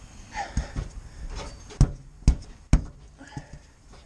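A few sharp knocks: two weaker ones about a second in, then three loud, short ones within about a second, each dying at once without ringing.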